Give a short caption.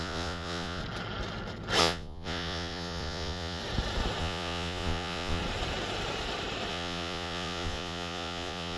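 RC rock crawler's motor and drivetrain running steadily as it crawls slowly up through snow.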